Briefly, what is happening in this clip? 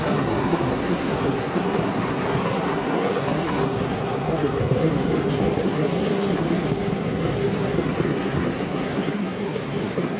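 Mediterranean surf: rows of waves breaking and washing over rocks on the shore, a continuous loud rush of churning water.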